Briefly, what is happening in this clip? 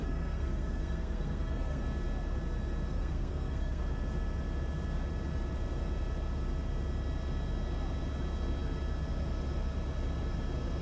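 Helicopter in steady flight: a constant drone of rotor and engine with several steady high whining tones from the turbine, unchanging throughout.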